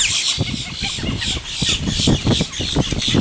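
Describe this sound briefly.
A chorus of wetland birds squawking and chirping, many short overlapping calls throughout, over a loud, uneven low rumble.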